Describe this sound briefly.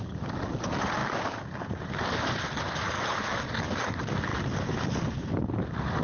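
Wind rushing over the microphone while the camera-carrying rider descends at speed, mixed with the scrape of their board or skis on packed snow.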